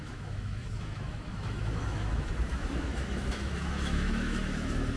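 A car engine running close by in the street, its low rumble growing louder about halfway through as it draws near.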